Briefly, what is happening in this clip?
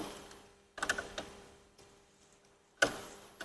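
Stainless-steel sanitary fittings clinking and rattling as a turbine meter is handled and fitted with tri-clamps: irregular sharp metal clicks in clusters, with short pauses between them.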